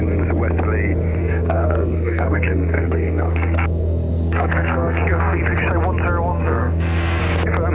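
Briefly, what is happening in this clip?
Cabin drone of a Piper Warrior II's four-cylinder Lycoming engine and fixed-pitch propeller in cruise flight.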